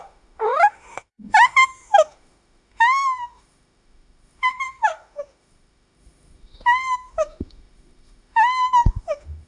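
Domestic cat meowing repeatedly: a series of about six separate meows, some rising and some arching in pitch, spaced a second or two apart.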